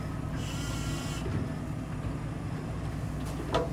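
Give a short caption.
Steady low drone of a boat's engine running.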